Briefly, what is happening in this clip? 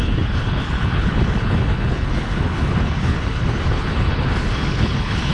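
City road traffic with a steady low rumble of tyres and wind, and vehicle horns honking over it several times.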